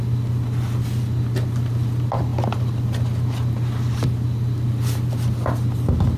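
Handling of an iPhone 4S and its cardboard retail box: the phone set into the box tray and the lid fitted on, giving a few light taps and knocks spaced out over several seconds, with a small cluster near the end. A steady low hum sits underneath.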